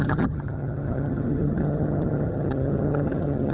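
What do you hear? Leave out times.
Large waterfall pouring and crashing at close range: a loud, steady rush that swells and dips as spray and wind buffet the microphone.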